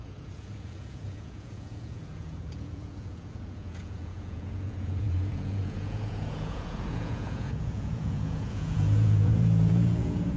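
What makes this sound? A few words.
street traffic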